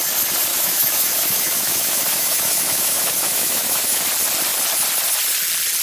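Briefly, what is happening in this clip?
Angle grinder running with its disc pressed against a rusty steel knife blade, a steady harsh grinding as it strips the rust, throwing sparks.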